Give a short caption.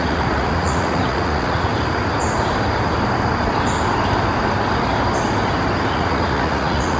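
Outdoor ambience: a steady low rumble under a wash of background noise.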